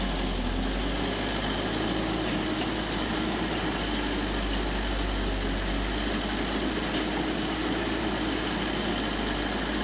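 Hitachi excavator's diesel engine running steadily while the machine digs clay, its note shifting slightly now and then as the work loads it.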